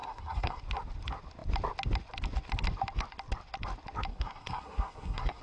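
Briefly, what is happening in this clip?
A dog running fast on a dirt trail, heard from a camera strapped to its back: a quick, steady patter of paw falls with the camera jostling at each stride.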